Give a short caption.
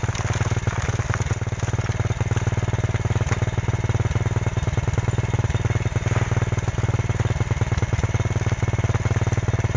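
Motorcycle engine running steadily, driving its rear wheel, which is being used as a corn sheller: cobs are held against the spinning rear tyre to strip off the kernels.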